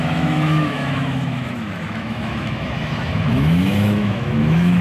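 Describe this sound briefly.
Several enduro race cars running hard around a paved oval, their engines rising and falling in pitch as they pass one after another.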